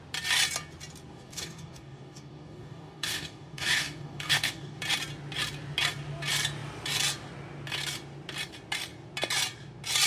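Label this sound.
shovel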